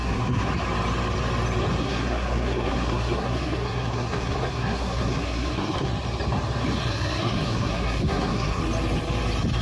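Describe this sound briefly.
Kobelco SK200 excavator's diesel engine running steadily while it works, heard at a distance, with a few faint knocks now and then.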